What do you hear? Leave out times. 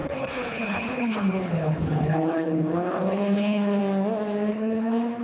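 Rally cars' engines run at full throttle on a stage, their pitch climbing and dropping again and again through gear changes and lifts for corners. The first pass is the Peugeot 208 R2B.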